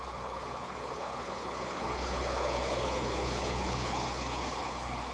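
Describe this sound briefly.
Road vehicle passing.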